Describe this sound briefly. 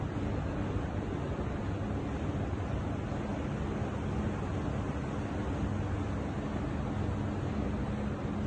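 Automatic metallized-film cardboard laminating and coating machine running: a steady rush of noise with a low hum underneath.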